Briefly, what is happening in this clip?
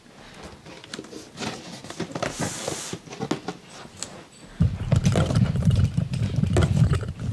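Cardboard box and foam packing being handled.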